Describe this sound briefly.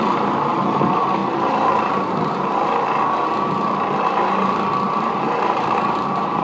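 Oreck Orbiter orbital floor machine running steadily, its motor humming as the bonnet pad scrubs across the carpet.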